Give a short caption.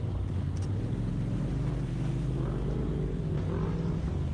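Polaris RZR side-by-side engine running at low speed over creek rocks, its pitch rising and falling as the throttle comes on and off, with a few short knocks along the way.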